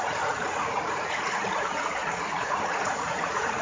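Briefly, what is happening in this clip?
Shallow rocky mountain stream rushing steadily over small cascades between boulders.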